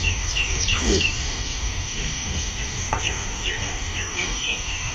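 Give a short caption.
Rural pond ambience.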